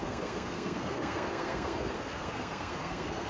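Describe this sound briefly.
Wind gusting across the microphone over the rush of water, as heard on board a small passenger ferry.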